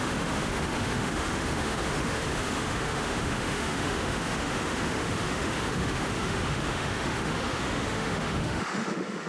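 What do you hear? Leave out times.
Heavy ground-swell surf breaking over rocks and a sea wall: a loud, steady roar of churning water.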